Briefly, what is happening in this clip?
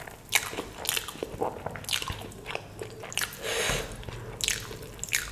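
A person biting and chewing crisp food, with many irregular crunches and mouth clicks.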